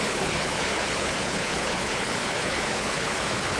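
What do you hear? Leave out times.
Rain falling steadily, a dense even hiss.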